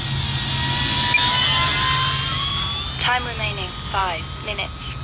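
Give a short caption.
Electric motor and propeller of an E-flite PT-17 radio-controlled biplane whining as it flies circuits.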